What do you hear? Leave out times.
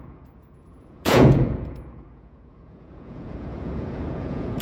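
Semi-automatic 5.56 rifle fired about a dozen times at an uneven pace, some shots in quick pairs and a longer pause before the last, each shot ringing out in the echo of an indoor range.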